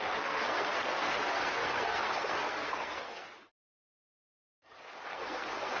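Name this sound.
water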